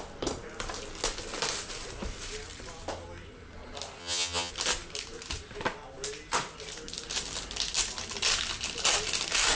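Plastic shrink-wrap being torn off a sealed trading-card box and crumpled, then a foil card pack crinkling in the hands. It is an irregular run of sharp crackles, loudest near the end.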